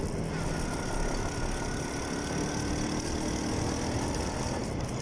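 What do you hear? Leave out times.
Rusi Mojo 110 mini bike's small engine running on the road, its pitch rising and falling with the throttle over a steady rush of wind noise.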